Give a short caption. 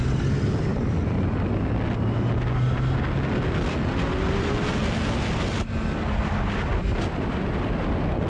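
Kawasaki Z900's inline-four engine running under way.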